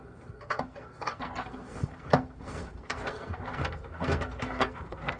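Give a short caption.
Screwdriver turning out the long threaded screws of a sink's under-counter mounting clips: a run of small, irregular metal clicks and scrapes.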